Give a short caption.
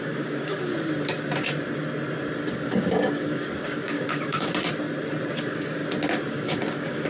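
Wooden spoon stirring and tossing spaghetti and pancetta in a frying pan: scattered light clicks and knocks of the spoon on the pan, with a few louder clusters of clatter, over a steady low hum.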